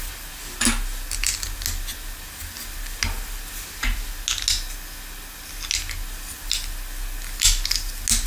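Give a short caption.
Plastic Lego pieces clicking and clattering as they are picked out and pressed together, in scattered irregular clicks.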